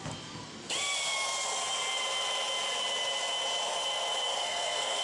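Pneumatic air tool starting about a second in and running steadily, a high whine over air hiss, while aluminium rivets are set into steel body panels.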